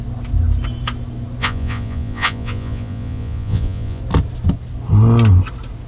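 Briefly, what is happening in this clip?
Plastic housing parts of an Intelbras TDM300 telephone being handled and pressed together: scattered light clicks and taps of hard plastic during reassembly of the shell.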